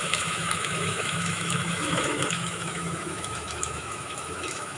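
Hot oil sizzling steadily as breadcrumbed soya cutlets deep-fry in a kadhai, with a few faint crackles.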